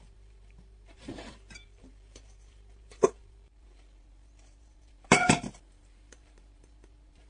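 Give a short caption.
Kitchen handling sounds.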